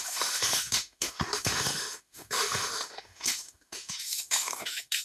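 Hand tools at work in rubble and stone: a steel trowel and digging tools scraping gravel and clinking against rocks and buckets, in a run of irregular sharp knocks and scrapes.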